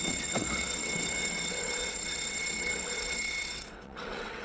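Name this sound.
alarm clock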